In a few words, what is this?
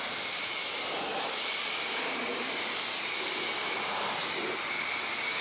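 pressure washer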